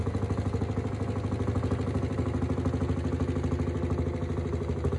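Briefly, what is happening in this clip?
Lanz Bulldog D7508 orchard tractor's single-cylinder two-stroke hot-bulb engine idling steadily with an even, rapid beat, on its first firing while still unrestored.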